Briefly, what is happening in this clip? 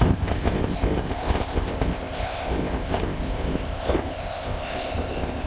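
Several Norfolk Southern diesel-electric freight locomotives rolling slowly past close by, with a loud, steady low engine rumble.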